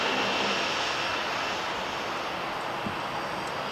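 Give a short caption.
Boeing 737-800's CFM56 jet engines at taxi power.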